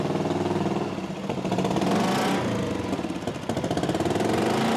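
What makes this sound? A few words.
motorcycle engine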